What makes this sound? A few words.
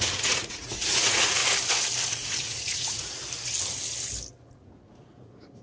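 water tap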